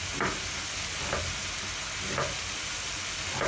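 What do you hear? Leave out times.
Minced chicken sizzling in a wok under single sharp knife strokes on a wooden cutting board as luffa (sponge gourd) is cut.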